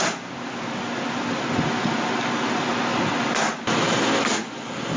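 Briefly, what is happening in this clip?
Pneumatic brad nailer firing nails into wooden beehive frame parts.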